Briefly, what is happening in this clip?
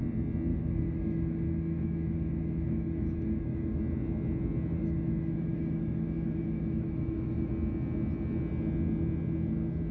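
Jet airliner cabin noise during the climb after takeoff: the steady rush of the engines and airflow heard from a window seat, with a strong low hum and a few fainter higher tones.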